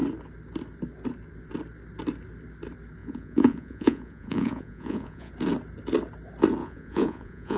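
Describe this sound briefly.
Chunks of packed cornstarch being crushed by fingers.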